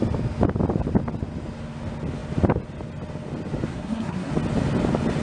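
Wind buffeting the microphone in gusts on the open deck of a moving harbour ferry, over the steady low drone of the ferry's engine.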